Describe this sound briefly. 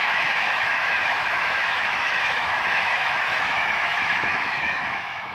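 Passenger train of SNCF Corail coaches passing close by.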